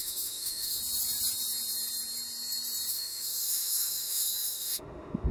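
A steady high hiss that cuts off suddenly about four and a half seconds in, followed by a couple of soft low thumps.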